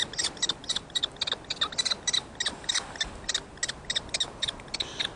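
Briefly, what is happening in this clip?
Common kestrel calling.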